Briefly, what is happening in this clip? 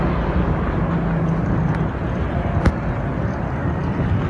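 Wind rushing over a phone's microphone while cycling along a road, mixed with outdoor road noise.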